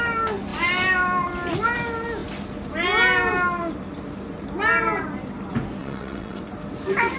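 Domestic cat meowing repeatedly: about six meows, each rising then falling in pitch, the one about two and a half seconds in longer than the rest.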